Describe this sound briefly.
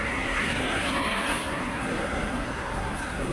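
City street traffic noise.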